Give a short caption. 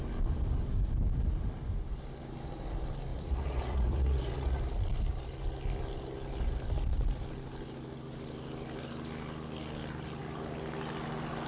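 Robinson R44 helicopter running, its piston engine and rotor heard.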